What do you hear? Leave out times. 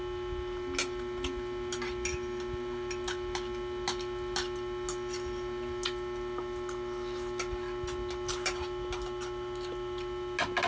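Forks and spoons clicking and scraping on plates as people eat noodles: scattered sharp clicks.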